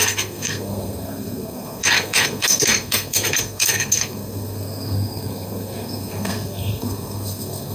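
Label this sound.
spoon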